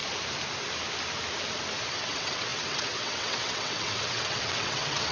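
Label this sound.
hawk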